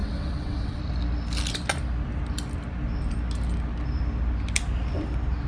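A few light hard clicks and taps of plastic Beyblade tops against a plastic stadium, a small cluster about one and a half seconds in and single clicks later, over a low steady hum.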